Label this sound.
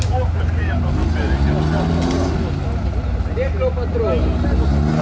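car engine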